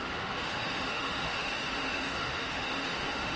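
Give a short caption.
A train's cars rolling past, their wheels squealing on the rails in several steady high tones over a loud continuous rumble.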